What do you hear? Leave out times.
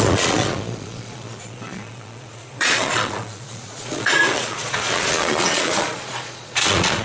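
Irregular clattering and knocking of hard household belongings being handled, moved and dropped into boxes, with brief bits of indistinct talk.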